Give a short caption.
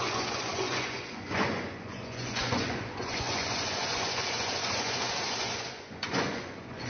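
An automatic chain link fence weaving machine running.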